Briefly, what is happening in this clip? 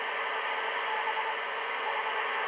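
Morse code (CW) signal from a Kenwood R-1000 shortwave receiver tuned to 7.007 MHz in the 40-metre amateur band: a tone beeping in short and long pieces over band hiss, with a steady lower tone underneath.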